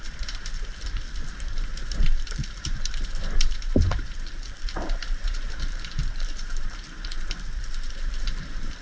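Underwater ambience heard through the camera underwater: a steady crackle of many tiny sharp clicks over a low rumble, with a dull knock about three and a half seconds in.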